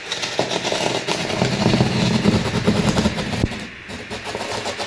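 A utility knife blade drawn along a straight edge, slicing through corrugated cardboard in one long continuous cut. There is a single sharp knock about three and a half seconds in, after which the cutting goes on more faintly.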